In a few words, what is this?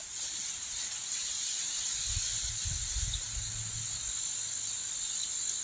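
insects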